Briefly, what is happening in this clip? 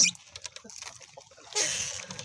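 A wet nylon gill net being hauled aboard and cleared by hand: water splashes and the net rustles against the hull in irregular bursts.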